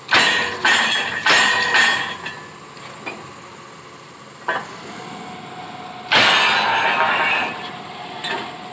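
Heavy metal-on-metal strikes on a borewell drilling rig's steel pipework: about six irregular clanks, some ringing on after the blow, the longest and loudest about six seconds in. The rig's engine runs steadily underneath.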